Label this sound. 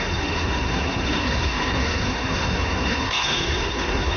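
steam train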